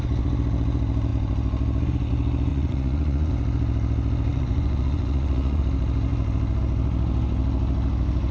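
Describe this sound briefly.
2017 Aprilia Tuono Factory's V4 engine idling steadily.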